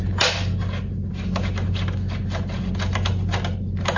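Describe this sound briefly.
Allen key working a small fairing bolt loose.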